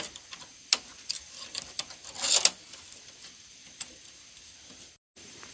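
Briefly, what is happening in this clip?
Irregular light taps and clicks.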